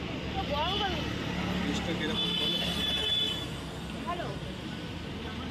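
Busy street ambience: a steady low traffic rumble with background voices of passers-by, and a brief steady high tone about halfway through.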